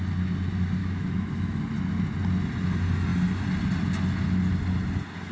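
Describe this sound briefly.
Kubota tracked rice combine harvester running steadily while it cuts rice, a loud, deep engine drone with the clatter of the cutting and threshing gear.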